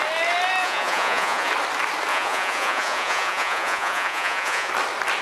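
Congregation applauding: many hands clapping steadily. A single voice calls out briefly, rising in pitch, just as the clapping begins.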